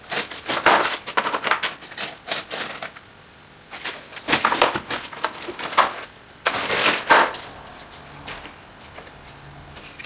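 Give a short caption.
Papers and small household items being handled and sorted by hand: irregular rustling, crinkling and light clicks and knocks, coming in clusters with short pauses between.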